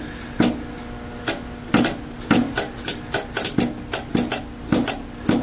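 The three-position range switch on a Schauer battery charger being snapped back and forth by hand: about twenty sharp clicks at uneven spacing, coming faster through the middle, over a faint steady hum. The charger only works when the switch is snapped down hard, which the owner takes for a bad, dirty switch that needs replacing.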